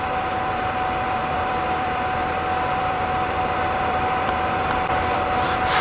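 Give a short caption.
Soundtrack drone.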